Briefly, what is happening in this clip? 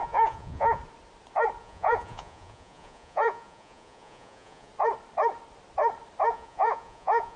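Boar-hunting dogs barking in quick runs of several barks, again and again, from the scrub.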